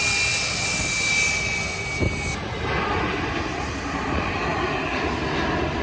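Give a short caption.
Jet airliner engines running as the aircraft moves on the ground: first an Airbus A320 taxiing.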